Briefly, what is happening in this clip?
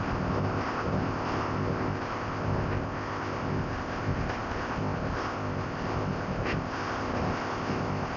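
Airflow rushing over the microphone of a camera mounted under the wing of a radio-controlled model plane in flight.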